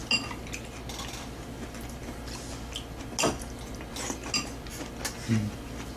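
Chopsticks clicking and scraping against a bowl and a metal tray of tteokbokki during a meal. The clicks are light and scattered, with the sharpest about three seconds in.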